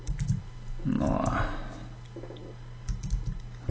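Computer keyboard typing: irregular key clicks in short bursts.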